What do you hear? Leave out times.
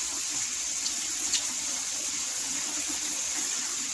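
Kitchen sink tap left running, a steady rush of water into the sink.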